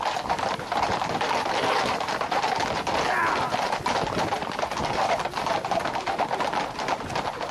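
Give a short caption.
Hooves of a tight pack of Camargue horses clattering on asphalt, many strikes overlapping without a break, under the voices of a crowd running alongside.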